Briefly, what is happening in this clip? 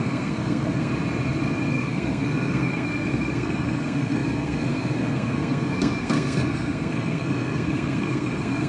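A steady mechanical hum and rush with a faint high whine over it, running evenly throughout.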